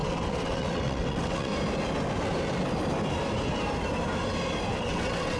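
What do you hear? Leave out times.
Mixed freight train's boxcars and hoppers rolling past close by: a steady loud rumble of steel wheels on rail, with thin high wheel-squeal tones running over it.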